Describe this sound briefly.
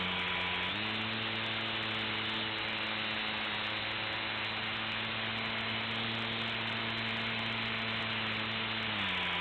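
Onboard sound of a Super Cub LP model plane's electric motor and propeller running, with wind rushing over the camera. The motor's pitch changes with throttle.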